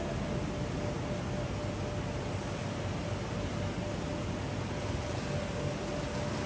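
Steady machinery noise of a potato chip production line, its conveyors and processing equipment running, with a constant hum-like tone in it.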